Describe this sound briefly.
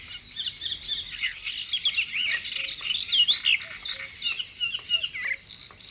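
A busy chorus of small birds chirping, many quick high calls overlapping without a break.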